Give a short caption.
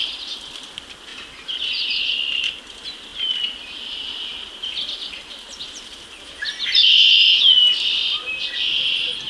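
Songbirds singing.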